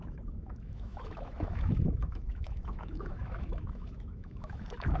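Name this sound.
kayak paddle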